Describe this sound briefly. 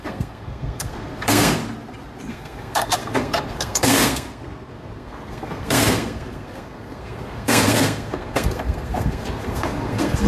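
Repeated sharp metal knocks and clunks.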